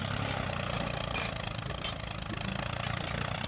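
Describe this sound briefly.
Tractor engine running steadily, a low even hum.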